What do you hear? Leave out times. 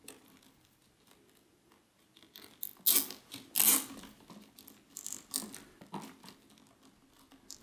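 Motorcycle wiring and plastic cable ties being handled and stuffed in behind the front fairing frame: irregular rustles and sharp plastic clicks.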